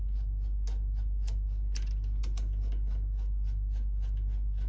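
Light, irregular clicks and ticks, several a second, as an M6 machine screw and washer are turned by hand out of the brass insert of a rubber well nut, over a steady low hum.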